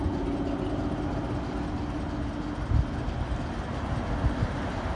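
Distant diesel freight locomotive running unseen, a steady low drone that fades after two or three seconds, under wind buffeting the microphone with a gust about three seconds in.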